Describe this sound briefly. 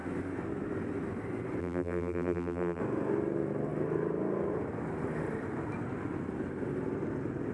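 Motorcycles and a trike riding past one after another, their engine notes rising and falling as each goes by and pulls away.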